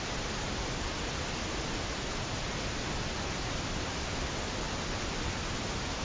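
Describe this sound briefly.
Steady pink noise, an even soft static hiss like a radio not tuned to a station, unchanging throughout.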